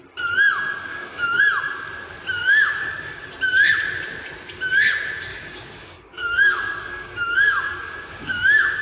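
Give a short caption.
Asian koel calling.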